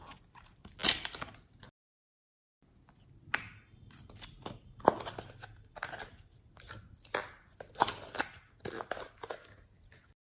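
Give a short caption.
Slime being squished, pressed and folded by hand, putty slime worked into store-bought slime, giving sharp wet clicks and pops in clusters with pauses between.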